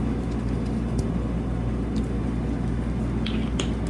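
A few faint, short clicks and taps as a glue stick is handled and capped, over a steady low hum.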